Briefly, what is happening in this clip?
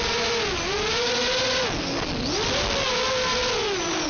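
FPV racing quadcopter's brushless motors and propellers whining, heard from its onboard camera, the pitch rising and falling constantly with the throttle through turns.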